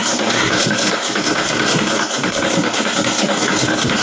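Manual sewing machine stitching at speed, a rapid, even clatter of needle strokes with a steady mechanical hum beneath, sewing across the end of a buttonhole to close it off.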